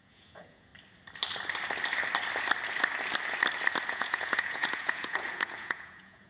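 Arena audience applauding: a burst of clapping starts about a second in, holds for several seconds, then dies away near the end.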